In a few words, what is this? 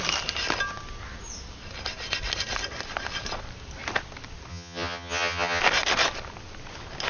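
knife scraping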